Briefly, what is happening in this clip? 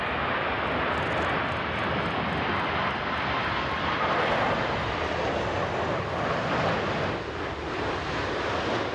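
Airbus A330-300's twin Rolls-Royce Trent 700 jet engines on final approach, passing low and close.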